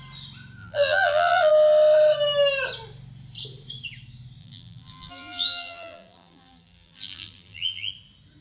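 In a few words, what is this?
rooster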